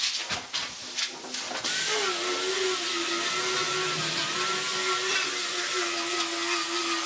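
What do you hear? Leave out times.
Angle grinder with a sanding disc sanding the edge of a wooden panel.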